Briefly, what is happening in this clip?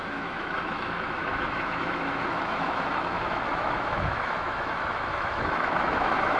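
Tractor engine running as the tractor drives up with a round hay bale on its front loader, growing louder as it approaches.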